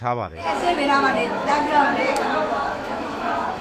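Many people talking at once in a crowded classroom: a steady, dense babble of overlapping voices that starts about half a second in.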